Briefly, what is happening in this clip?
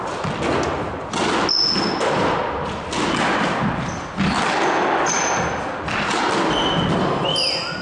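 A squash rally.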